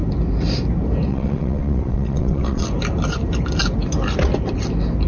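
A person chewing fast food, with faint mouth sounds and a scatter of small clicks, and one soft knock about four and a half seconds in.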